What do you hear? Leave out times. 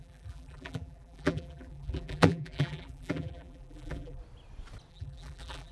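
Irregular knocks, clanks and scrapes of aluminium brackets and tools being handled on a box truck's aluminium roof.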